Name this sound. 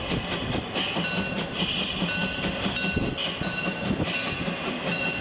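steam train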